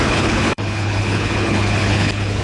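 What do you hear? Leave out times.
POMA cable-car gondola running through a station on its drive wheels: a steady mechanical hum and rumble.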